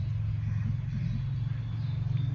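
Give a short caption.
Domestic cat purring close to the microphone.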